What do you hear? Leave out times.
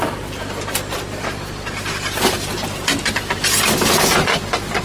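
Thin bamboo strips clicking, rustling and scraping against each other as they are bent and woven by hand into a round hen coop. The sound comes in irregular clusters.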